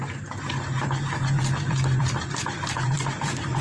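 A metal spoon beating thin gram-flour batter in a plastic bowl, clicking and scraping against the sides in a rapid run of light taps, about five a second.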